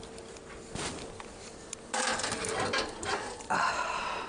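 Oven door opened and a baking dish taken out of the oven. A sharp clank comes about one and a half seconds in, then a scraping rattle a second and a half later, over a faint steady hum.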